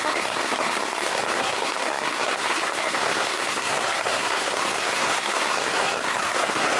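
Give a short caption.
Steady heavy rain hissing down onto muddy ground.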